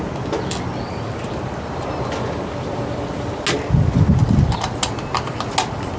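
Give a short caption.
Scattered sharp clicks and taps of small plastic parts as a solar LED spotlight's plastic housing is handled and fitted back together.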